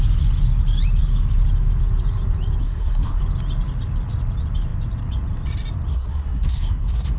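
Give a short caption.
Steady low outdoor rumble with a few short, high bird chirps over it.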